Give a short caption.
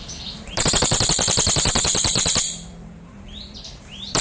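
Crested jay (cililin) giving loud, rapid machine-gun-like rattling calls.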